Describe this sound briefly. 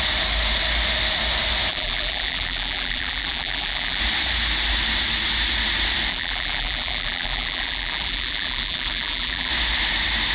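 Steady rushing airflow noise inside a Fox glider's cockpit in flight, with a low wind rumble on the microphone. The level stays even throughout, with no engine note.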